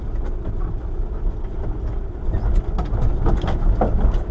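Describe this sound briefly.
UAZ Bukhanka (UAZ-3909) van's engine running steadily as it drives a rough forest dirt track, heard from inside the cab as a low drone.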